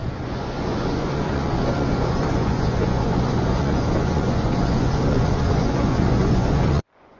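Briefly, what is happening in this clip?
Yamaha 100 hp outboard motor driving a boat.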